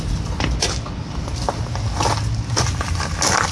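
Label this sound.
hot tub pump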